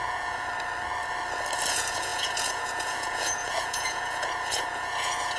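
Steady hum and hiss under scattered crackles of twigs and brush as someone moves and works in snowy undergrowth, with one sharp snap about four and a half seconds in.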